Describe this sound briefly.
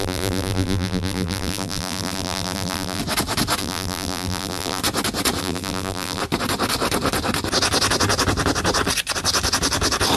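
Sandpaper rubbed by hand back and forth over a hollow plastic shoe heel, smoothing down dog-bite damage.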